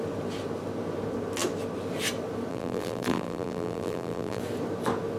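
Trading cards handled and set down on a playmat over a wooden table: four short taps, the sharpest about three seconds in, over a faint steady hum.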